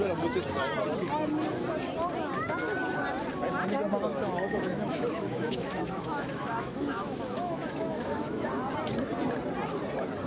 Grünstraße, Berlin, Deutschland - Weihnachtsmarkt Christmas market Köpenick
Olympus LS 5, Sunday
15 December 2019